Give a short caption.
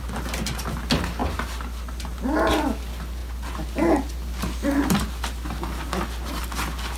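Five-week-old Australian labradoodle puppies yipping and whining at play: a few short calls, each rising and falling in pitch.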